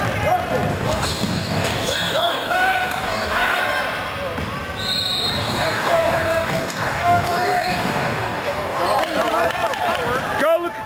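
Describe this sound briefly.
Basketball being played on a gym's hardwood floor: many short, rising-and-falling sneaker squeaks and the thud of the ball being dribbled, with spectators' voices, all echoing in the hall.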